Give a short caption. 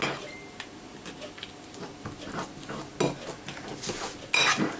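Metal cutlery scraping and clinking against a bowl while mashing banana, in irregular taps and scrapes.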